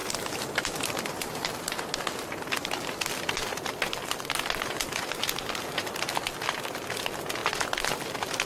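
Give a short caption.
Wood fire crackling in an open fireplace: irregular sharp pops and snaps over a soft hiss.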